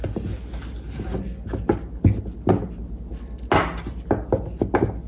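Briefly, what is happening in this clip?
Chocolate-coated marshmallow treats being tossed in cocoa powder in a stainless steel bowl, knocking against the metal in a run of sharp taps.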